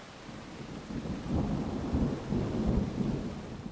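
Steady rain with a roll of thunder that builds about a second in and dies away near the end.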